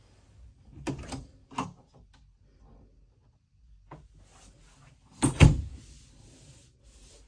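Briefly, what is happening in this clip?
Interior doors being handled.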